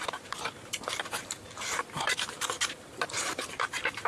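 Wooden spoon scraping and clicking against the inside of a metal noodle pot, scooping up the last of the noodles and rice. Quick, irregular scrapes and taps.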